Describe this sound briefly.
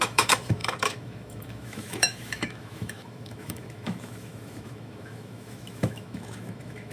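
A spoon clinking and scraping against a bowl as poha is scooped up.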